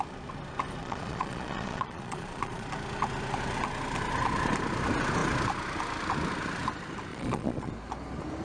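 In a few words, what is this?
horse hooves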